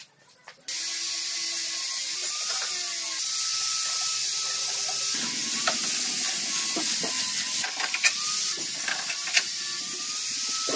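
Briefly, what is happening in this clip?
Ratchet wrench clicking and metal tools knocking as a buggy's rear wheel hub and brake drum are worked on. A steady high hiss runs behind and starts and stops abruptly several times.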